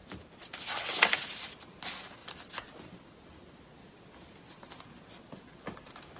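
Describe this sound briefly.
Sheet of paper torn slowly along the edge of a clear ruler in short stretches, with the paper rustling as it is handled.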